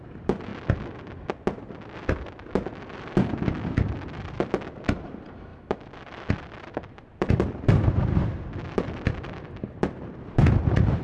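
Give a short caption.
Aerial firework shells bursting, with crackling between the bangs. One sharp bang opens it and a few bursts follow.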